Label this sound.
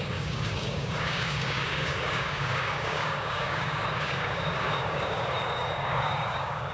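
jet airliner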